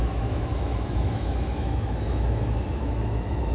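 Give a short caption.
E233-series electric commuter train running on the line, heard from inside the front car: a steady rumble of wheels on rail.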